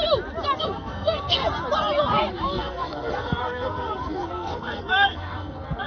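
Sideline crowd chatter: several people talking over one another at once, with a few louder calls standing out.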